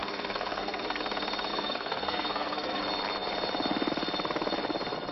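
Helicopter hovering overhead, its rotor beating rapidly over a steady engine hum; it grows louder about three and a half seconds in.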